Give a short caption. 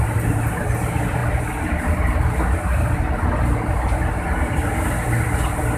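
Low, steady engine rumble of a vehicle heard from inside its cab while it moves slowly in traffic, swelling a little at times, with a few faint clicks.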